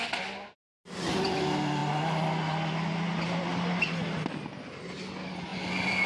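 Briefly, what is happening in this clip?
Rallycross car engines running hard under race conditions, the engine note rising and falling.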